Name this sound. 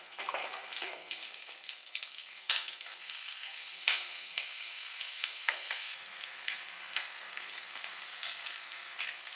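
frying food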